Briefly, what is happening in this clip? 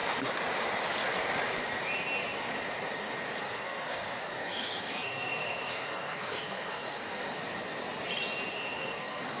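Rainforest insect chorus.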